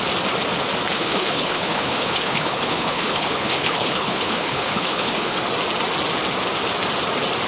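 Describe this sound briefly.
Steady rain falling, an even hiss with scattered faint drop ticks and no let-up.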